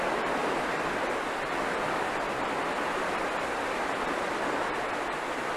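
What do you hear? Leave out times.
Fast-flowing channel current rushing and swirling, a steady, even rush of water.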